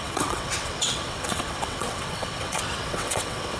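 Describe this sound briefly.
Tennis ball strikes and bounces during a hard-court rally.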